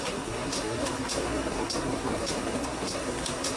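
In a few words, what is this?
clicks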